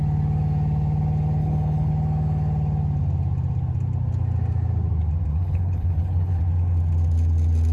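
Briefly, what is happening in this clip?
1981 Chevrolet Monte Carlo's small-block Chevy V8 running as the car drives along, heard from inside the cabin.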